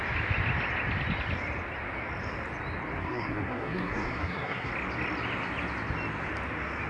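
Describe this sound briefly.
Outdoor ambience: a steady hiss that swells and fades.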